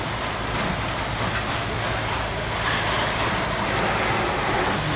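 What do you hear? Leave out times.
Fire hose nozzle spraying a strong, steady jet of water, heard as a loud even rush, with a steady low engine hum underneath from the pumping unit.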